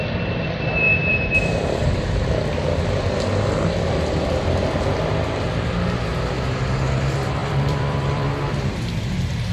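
Town street traffic on a wet road: a steady hum of vehicles, with an engine passing more strongly in the second half. A short high steady tone sounds near the start.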